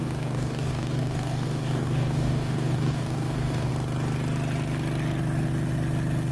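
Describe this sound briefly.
13.5 hp Briggs and Stratton riding-mower engine running steadily, with its fuel cap loosened so the tank can vent: the test for vapor lock from a clogged cap vent.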